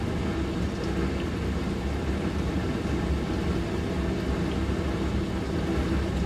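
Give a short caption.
Dishwasher running: a steady motor hum under an even rushing noise, with no change in level.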